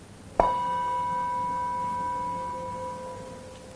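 Metal singing bowl struck once with a mallet about half a second in, then ringing on and slowly fading. It is sounded to open a guided meditation.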